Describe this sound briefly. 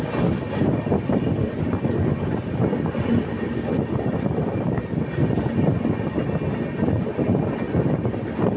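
Passenger train coaches running on track, a steady rumble and clatter of wheels on rails heard from inside the coach at an open window.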